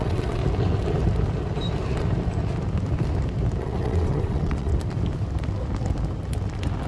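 Glued bundle of matchsticks burning, with scattered small crackles and pops as match heads catch, over a steady low rumble.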